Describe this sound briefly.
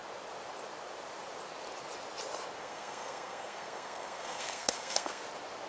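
Metal spoon clicking and scraping a few times against a Zebra stainless steel billy pot while food is eaten from it.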